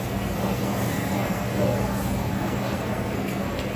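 Buffet restaurant room noise: a steady low hum under a constant background din, with faint voices in the background.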